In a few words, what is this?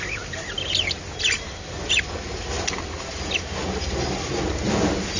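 budgerigar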